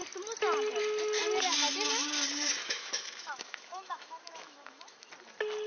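Telephone ringback tone playing from a smartphone's loudspeaker: one steady beep about a second long, then a pause of about four seconds, and the next beep starts near the end. The call is ringing and not yet answered.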